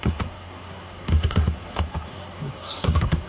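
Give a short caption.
Computer keyboard keystrokes: scattered typing, single keys and short quick runs of keys with pauses between them.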